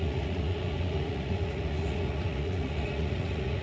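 A tractor pulling a Case IH discbine (disc mower-conditioner) as it cuts hay. Engine and mower run steadily together as a loud low drone with a constant hum from the mower drive.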